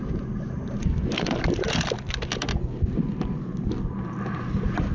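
A cluster of clicks and knocks on a plastic fishing kayak, as gear on deck is handled, over a steady low hum.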